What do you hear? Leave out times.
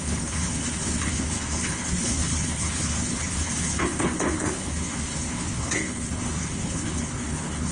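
Food sizzling in a frying pan while a wooden spatula stirs.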